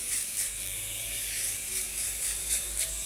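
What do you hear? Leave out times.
Electric hair clipper running steadily while cutting short hair on the back of the neck, its blades rasping through the hair in rapid repeated strokes as a fade is blended.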